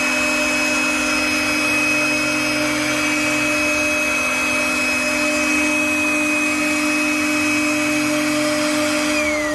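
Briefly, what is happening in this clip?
Woodworking power tool motor running with a steady high whine over a lower hum.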